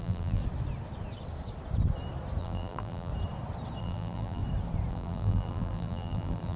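Dull, low hoofbeats of a Haflinger mare trotting on grass under a rider, with one louder thump a little over one and a half seconds in.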